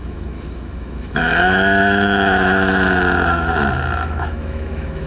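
A man's long, drawn-out hesitation sound, a held "uhhh" while thinking, lasting about two and a half seconds from near one and a half seconds in and dropping slightly in pitch as it trails off.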